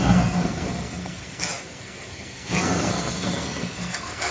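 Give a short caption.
Wood being worked by hand with quick back-and-forth scraping strokes, like sawing or rasping.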